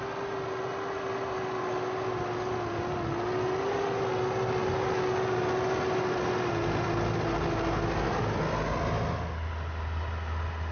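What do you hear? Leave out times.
Farm tractor diesel engines working a field, running steadily with a high whine over the engine note.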